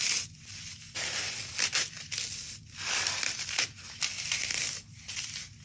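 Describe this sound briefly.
Dry floral foam crumbled and crushed by hand.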